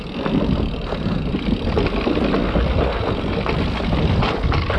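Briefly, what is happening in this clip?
Santa Cruz electric mountain bike ridden over a rough trail.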